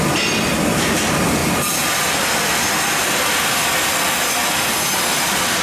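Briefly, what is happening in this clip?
MEBOR HTZ 1200 horizontal band sawmill running with a steady whine.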